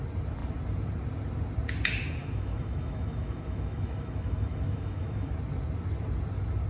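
A dog-training clicker gives one sharp double click about two seconds in, marking the dog on its mat target. Under it runs a steady low rumble of room noise.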